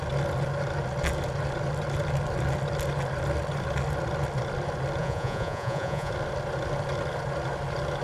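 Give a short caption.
Steady rumbling wind and road noise on a bicycle-mounted camera while riding, with a few faint clicks.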